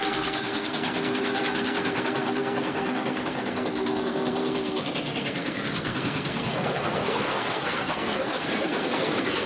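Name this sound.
steam locomotive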